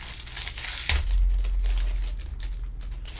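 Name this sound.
card pack wrapper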